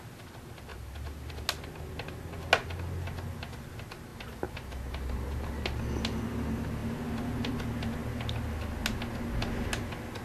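Scattered small clicks of fingers working the plastic time-set buttons on top of a 1984 Emerson RC5806 clock radio while the alarm time is stepped forward. Two sharper clicks stand out about two and three seconds in, over a faint low hum.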